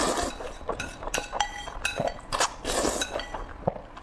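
Close-miked slurping of spicy instant noodles in several loud, wet pulls, with wooden chopsticks clicking against the ceramic bowl and making it ring briefly between slurps.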